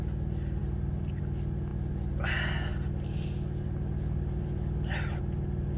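Steady low hum of an idling semi-truck diesel engine, heard inside the sleeper cab. Over it come a few short rushing sounds of hands rubbing over the face and hair, the loudest about two seconds in and another about four and a half seconds in.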